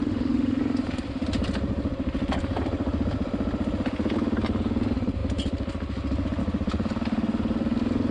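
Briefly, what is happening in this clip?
Vehicle engine running steadily on the move, its note rising and falling a little with speed, with a low rumble and scattered faint clicks.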